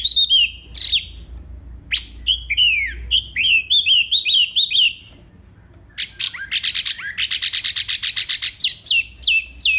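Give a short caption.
Wambi mini singing: long runs of quick, clear whistled notes repeated in rapid-fire series, mostly falling in pitch. The phrases are broken by short pauses.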